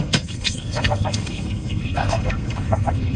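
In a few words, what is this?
digging tool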